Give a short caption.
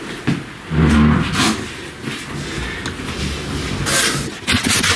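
Cardboard box and packing material being handled: irregular scrapes, rubs and crinkles as flaps are pushed aside and foam and bubble-wrapped parts are moved about.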